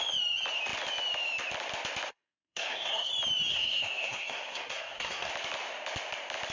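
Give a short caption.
Many firework cakes going off at once: a dense, continuous crackle of shots and bursts.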